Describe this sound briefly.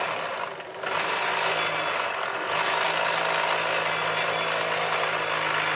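Drill press running, its twist bit cutting into a solid copper bar held in a vise.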